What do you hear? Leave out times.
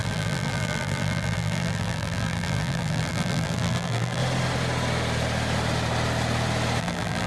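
Small single-engine garden tractor running steadily as it pushes snow with a front plow blade.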